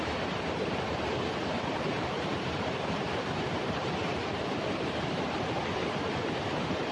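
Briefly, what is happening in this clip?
River rapids: fast, shallow water rushing over a rocky, boulder-strewn bed, a loud, steady rush with no breaks.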